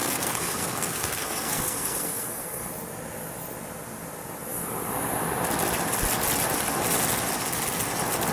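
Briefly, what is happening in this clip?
Vacuum cleaner running loud and steady while picking up a test mess of debris, with scattered small clicks.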